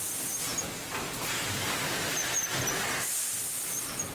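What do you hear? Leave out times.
Automatic bag-packing machine running, a steady mechanical din.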